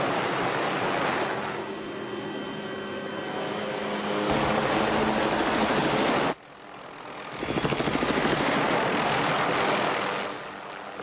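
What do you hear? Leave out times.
Helicopter engine and rotor noise, loud and steady.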